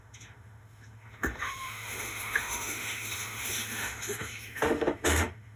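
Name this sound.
water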